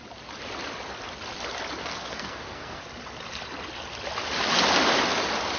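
Ocean surf: a steady rush of breaking water with fine fizzing, one wave swelling to its loudest about four and a half seconds in and then starting to fall away.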